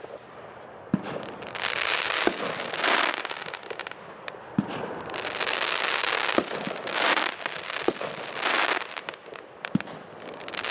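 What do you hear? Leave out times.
A 500-gram, 15-shot consumer fireworks cake (Supreme Fireworks 'Breakthrough') firing shell after shell.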